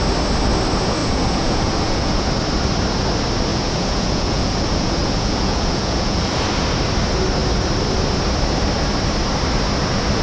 Ascolto il tuo cuore, città, I listen to your heart, city. Several chapters **SCROLL DOWN FOR ALL RECORDINGS** - Windy afternoon on terrace in the time of COVID19: soundscape.
"Windy afternoon on terrace in the time of COVID19": soundscape.
Chapter CLIII of Ascolto il tuo cuore, città. I listen to your heart, city
Thursday January 14th 2021. Fixed position on an internal terrace at San Salvario district Turin, more then nine weeks of new restrictive disposition due to the epidemic of COVID19.
Start at 01:40 p.m. end at 02:03 p.m. duration of recording 33’05”
Piemonte, Italia, 14 January 2021, ~14:00